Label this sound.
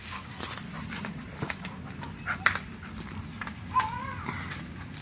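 dog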